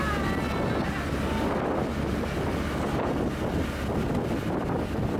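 Motor launch cruising at steady speed, its engine a constant low drone under wind buffeting the microphone.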